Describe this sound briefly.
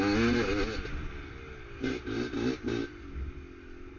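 Honda TRX250R quad's two-stroke single-cylinder engine under way, revving up and dropping back over and over as it is accelerated and backed off.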